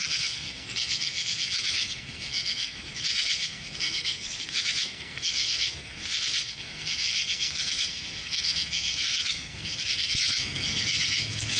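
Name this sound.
insects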